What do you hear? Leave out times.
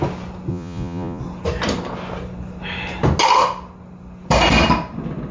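A cloth rubbing over a wooden tray table with small knocks as it is wiped down.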